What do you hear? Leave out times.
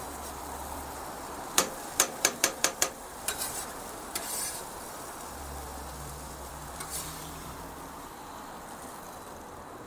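Food sizzling steadily on a steel flat-top griddle, with a metal spatula scraping and clacking against the griddle.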